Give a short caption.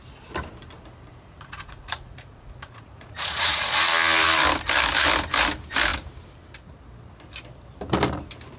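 Cordless Milwaukee ratchet running in short bursts, spinning the bolts of an AP Racing two-piece rotor down to snug, not to torque. Between runs come small clicks and taps of the bolts, nuts and washers being handled.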